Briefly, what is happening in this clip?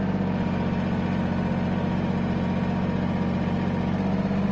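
Kubota BX23S sub-compact tractor's three-cylinder diesel engine running steadily while its front loader lifts a heavy log, the engine note shifting slightly a few times.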